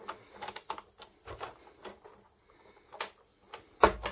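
Light clicking and ticking of a 3D-printed fractal vise's plastic jaw segments shifting as a wooden disc is nudged between them, with a louder knock about four seconds in.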